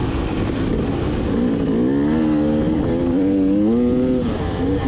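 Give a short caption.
Dirt bike engine running under constantly changing throttle, its pitch rising and falling again and again.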